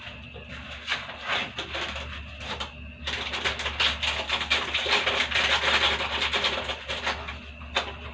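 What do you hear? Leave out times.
A metal spoon beating eggs in a small bowl, clinking against the bowl's side in rapid, even strokes.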